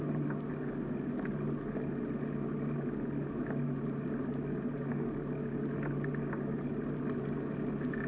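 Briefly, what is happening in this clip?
Steady, loud ride noise from a camera mounted on a bicycle rolling along a paved path at about 15 km/h: wind and tyre rumble with a constant low hum, broken by scattered small clicks and rattles from bumps.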